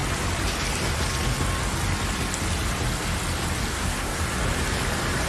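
Water hissing and rushing steadily from a burst circulation pipe into a flooding boat bilge, over a low engine-room rumble.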